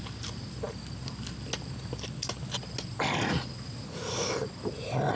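A man eating noisily: sharp mouth clicks and lip smacks while chewing, then three breathy, noisy breaths through the mouth in the second half.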